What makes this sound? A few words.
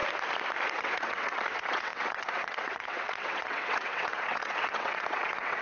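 applause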